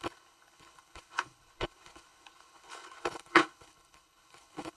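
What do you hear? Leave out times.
Pocket knife slitting the seal on a cardboard tablet box, with light scrapes, small clicks and rustles of the box being turned and handled.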